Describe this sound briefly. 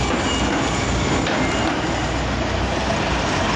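Steady city street traffic noise.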